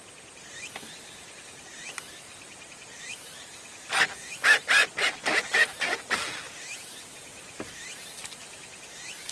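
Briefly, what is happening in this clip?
Cordless drill driver spinning a wood hole saw into plywood.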